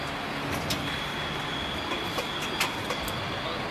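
300-ton hydraulic injection molding machine running: a steady mechanical noise with a high, steady whine, and two sharp clicks, about a half and two and a half seconds in.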